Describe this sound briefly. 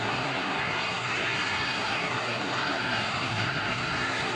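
Airbus A321 airliner's twin jet engines at takeoff thrust during the runway roll, a loud steady jet noise with whining tones.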